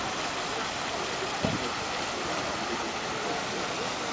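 Fountain jets splashing steadily into a pool, a continuous rushing of falling water, with faint voices of people nearby. A single brief thump sounds under two seconds in.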